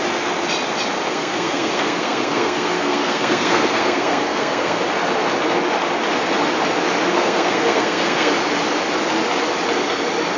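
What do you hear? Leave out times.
MTR M-Train electric multiple units running along the track close by.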